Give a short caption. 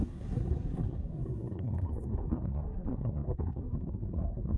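Wind noise on the microphone and road rumble from a camera riding on a moving bicycle, with frequent irregular knocks and rattles as the bike goes over the street surface.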